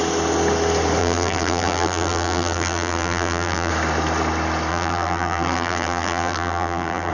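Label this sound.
motorboat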